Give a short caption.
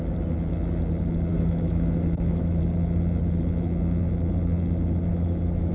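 Steady engine and tyre noise heard from inside a vehicle's cabin at motorway speed, with a constant low drone.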